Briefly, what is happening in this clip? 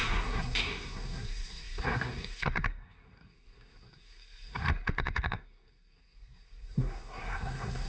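Wind buffeting a head-mounted action camera's microphone, with footsteps and the rustle of gear as the player moves on foot; the noise comes and goes in gusts, dropping away briefly a few times.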